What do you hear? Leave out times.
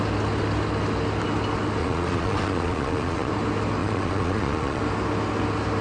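Heavy vehicle's diesel engine running steadily at an even speed, a deep constant drone, with a few faint clicks over it.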